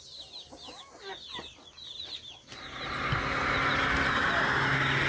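Chickens peeping and clucking in short, high, falling chirps. About three seconds in, a louder steady rushing noise with a low hum starts suddenly and covers them.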